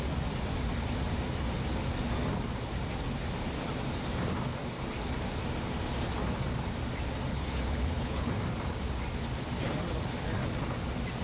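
Steady engine and road noise inside a moving bus, its tyres rolling on a snow-covered highway.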